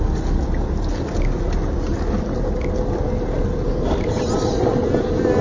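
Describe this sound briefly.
The electric motor and gear drive of an HB ZP1005 Defender RC scale crawler running as it climbs over wet rock, over a constant low rumble.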